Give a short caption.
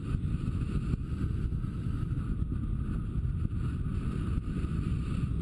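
Wind rushing over the camera microphone in paraglider flight: a steady, loud, low rumble of airflow.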